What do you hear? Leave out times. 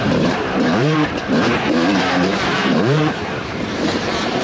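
Suzuki RM250 two-stroke motocross bike's engine, ridden hard: its pitch climbs and drops again and again as the throttle is opened and the gears are shifted, with a few stretches held at steady revs.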